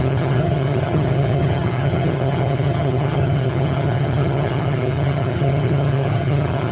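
Electric pottery wheel motor humming steadily while a metal trimming tool scrapes clay off the spinning teapot lid, with a few faint knocks.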